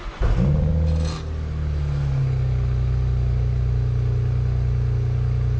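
BMW N54 twin-turbo 3.0-litre straight-six, freshly flashed with an MHD stage 1 tune, heard at the exhaust tips as it starts: a short crank, then it catches with a rev flare and settles to a steady idle about two and a half seconds in.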